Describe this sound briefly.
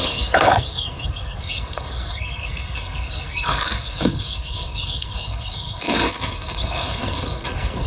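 Sparks struck into birch bark and pine-resin tinder.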